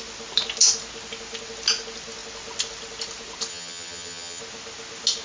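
Snow crab leg shells being cracked and pulled apart by hand close to the microphone: a few sharp snaps and wet clicks, the loudest about half a second in, over a faint steady hum.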